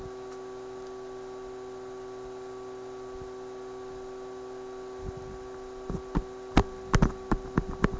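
Steady hum of several fixed tones from the running Philips 922 tube radio's speaker, turned up. From about five seconds in, a run of irregular knocks and clicks joins it, loudest about seven seconds in.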